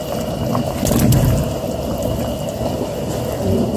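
Potato pieces dropped into a pot of braising liquid at a boil, with one loud splash about a second in over the steady bubbling.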